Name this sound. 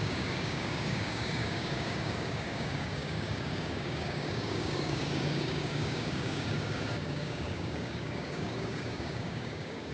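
traffic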